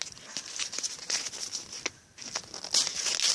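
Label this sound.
card pack wrapper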